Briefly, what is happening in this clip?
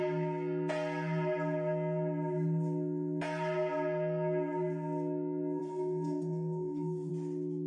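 The parish's largest church bell, tuned to E-flat and recast by Capanni in 1952, swung by rope in a full peal.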